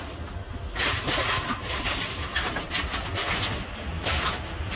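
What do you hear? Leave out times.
Play pen's nylon fabric and mesh rustling and swishing irregularly as it is unfolded and spread out by hand, with a few sharp clicks.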